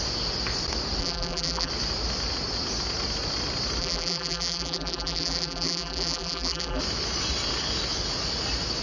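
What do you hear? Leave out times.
Insects chirring in one steady, unbroken high drone, with a few faint ticks.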